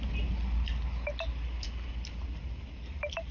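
Eating by hand: soft squishes of fingers mixing rice on a plate and small wet mouth clicks while chewing, with two pairs of sharp smacks about a second and a half and three seconds in. A low steady hum lies underneath.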